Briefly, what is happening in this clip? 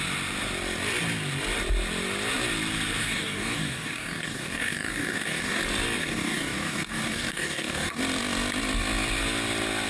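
KTM four-stroke motocross bike engine, heard from the rider's helmet camera, revving up and down as it is ridden hard round a dirt track. Scattered thumps mark bumps and landings.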